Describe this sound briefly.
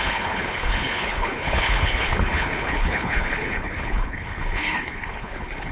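Mountain bike riding down a dirt trail: wind buffeting the camera microphone, knobby tyres rolling over dirt, and the bike rattling and knocking over bumps.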